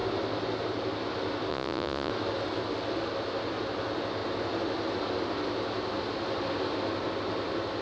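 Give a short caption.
Wieland FS-216 industrial wet-and-dry vacuum running steadily, with a constant low hum under the rush of air, its hose sucking up metal chips and coolant from a machine tool's table.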